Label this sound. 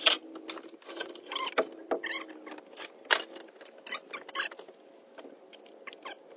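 power drill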